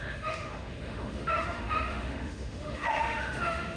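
A dog whining and yipping in a few short, high-pitched calls over a low murmur of crowd chatter.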